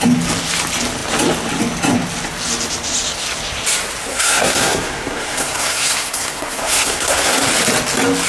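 Wet concrete mix sliding out of a tipped steel wheelbarrow onto gravel, with irregular knocks and scuffs from the barrow and rubber boots on the gravel, busiest near the end.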